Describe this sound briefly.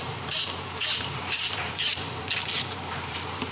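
Hand ratchet on a long extension worked back and forth.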